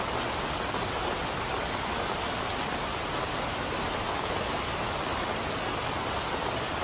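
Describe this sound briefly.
Steady rain: an even, unbroken hiss with scattered sharp taps of single drops landing close by.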